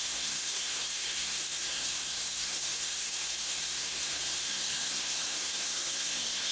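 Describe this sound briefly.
Walk-behind petrol concrete floor saw running steadily with its diamond blade wet-cutting through a concrete slab: a constant engine drone under a loud, high grinding hiss from the blade in the concrete.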